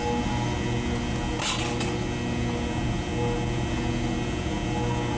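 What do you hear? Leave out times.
Wood lathe running with a large maple blank spinning and no tool on the wood: a steady low hum.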